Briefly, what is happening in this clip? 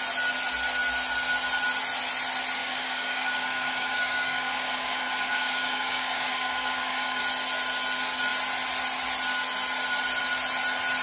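Handheld hair dryer running steadily, a constant rush of air with a steady whine over it.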